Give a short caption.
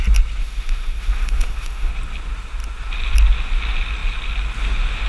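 Wind buffeting the microphone of a camera carried by a skier moving downhill, a steady low rumble.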